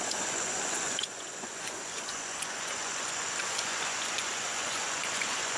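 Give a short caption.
Steady drone of insects with a constant high-pitched buzz over an even hiss.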